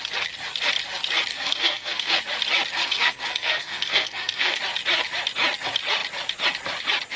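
Hand saw blade of a Zippo axe cutting a dry branch with fast, even back-and-forth strokes, a steady rasping of teeth on wood. The strokes stop near the end.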